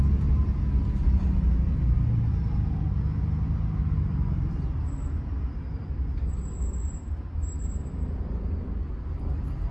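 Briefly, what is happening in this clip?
Volvo B8RLE single-deck bus heard from inside the passenger saloon: a steady rumble of its 7.7-litre six-cylinder diesel engine and road noise.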